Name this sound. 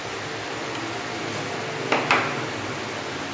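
screwdriver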